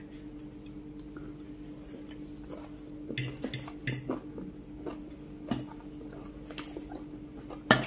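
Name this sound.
cutlery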